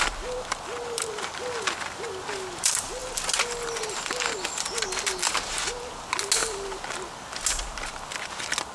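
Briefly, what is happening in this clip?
A pigeon cooing.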